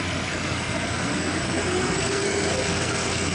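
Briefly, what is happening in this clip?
Clarke diesel fire-pump engine running steadily.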